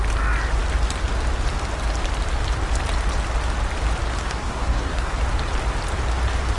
old tree, river Drava, Loka - rain
Starše, Slovenia, 22 February 2015